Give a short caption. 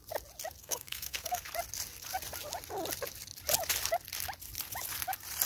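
Spurfowl pecking seed off a wooden tree stump.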